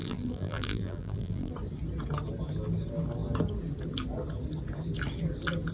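A person chewing food, with scattered short mouth clicks.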